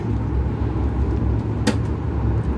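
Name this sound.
kitchen utensils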